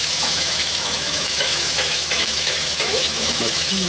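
Whole pomfret frying in hot oil in an iron wok, with a steady sizzle and a few light scrapes of a metal spatula against the fish and pan.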